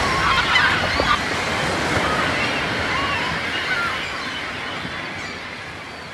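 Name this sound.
geese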